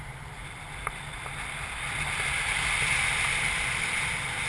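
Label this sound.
wind noise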